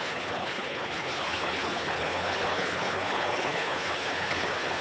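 Hitachi demolition excavators working with crusher attachments: a steady, dense machine noise over a low engine hum, getting slightly louder about two seconds in.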